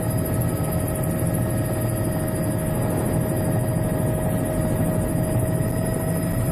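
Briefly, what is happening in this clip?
Bell 206B3 JetRanger's Allison 250 turboshaft and rotor heard inside the cabin as the helicopter lifts off. A steady whine with several fixed tones runs over a low rotor drone.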